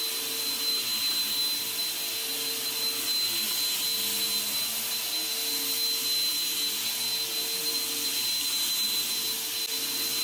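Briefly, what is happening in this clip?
Bagless upright vacuum cleaner running on a shag rug, a steady motor whine over a low hum that wavers as it is worked back and forth.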